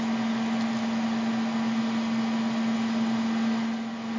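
Steady machine hum: one constant low tone over an even hiss, from running shop equipment.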